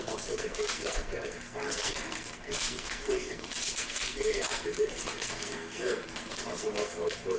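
Foil trading-card pack wrapper crinkling and tearing as it is pulled open and peeled off the cards, in a run of sharp crackles, loudest around two, two and a half and four and a half seconds in. Faint voices murmur underneath.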